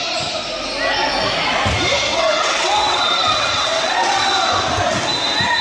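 A basketball dribbled on a gym floor, a string of short dull bounces, under shouting and chatter from players and spectators in a large indoor hall.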